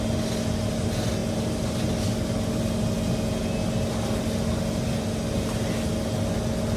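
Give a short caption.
Inside an East-West Line MRT train running between stations.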